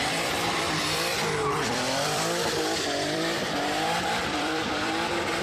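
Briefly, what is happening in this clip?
Turbocharged Volvo 740 doing a burnout: the engine is revved up and down again and again while the spinning rear tyres screech and skid.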